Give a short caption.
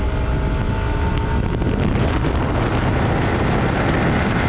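Wind rushing over the microphone mixed with a Yamaha R15 V4's 155 cc single-cylinder engine running at highway speed.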